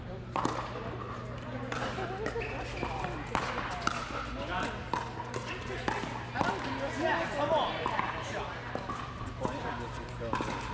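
Pickleball paddles striking plastic balls: irregular sharp pops from the near court's rally and from neighbouring courts, with ball bounces on the court floor, over a background of voices chattering in a large hall.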